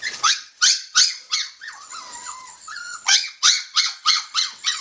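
Shetland Sheepdog puppies yelping and whining at being left alone in their pen: a rapid string of short high-pitched cries, several puppies at once, starting about half a second in.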